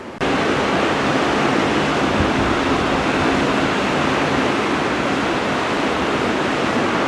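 Steady rush of ocean surf breaking on the beach, with wind buffeting the microphone. It starts abruptly under half a second in, replacing a faint steady hiss.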